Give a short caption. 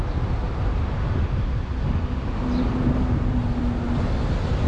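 Steady city street traffic: car engines and tyre noise with a continuous low rumble.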